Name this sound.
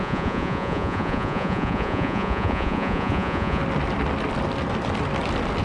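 rain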